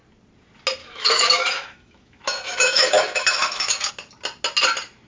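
Ice cubes clattering against drinking glasses as a mojito is poured from one glass into another full of ice. The rattling comes in three bursts, the first about half a second in and the last short, with quiet between them.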